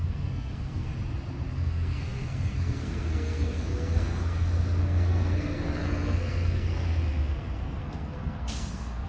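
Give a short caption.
A large vehicle's engine running.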